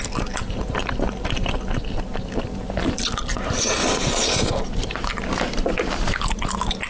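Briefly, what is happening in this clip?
Close-miked eating of spicy sea snails in chili oil.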